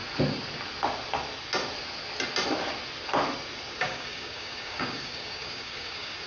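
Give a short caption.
A utensil knocking and clinking against an aluminium pot as chicken pieces frying in it are turned over.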